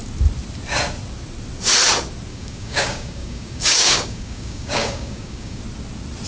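Forceful rhythmic breathing by people doing Tensegrity movements: a strong, hissing breath about every two seconds, with a softer breath between each, the last one fainter.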